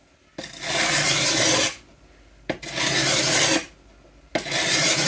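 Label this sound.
knife sharpening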